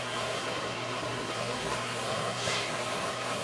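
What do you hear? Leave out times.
Steady room hum and hiss, fan-like.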